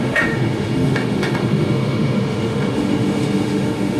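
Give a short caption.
Steady drone of a commercial gas range and extraction hood, with fish and crab claws frying in a pan on the burner.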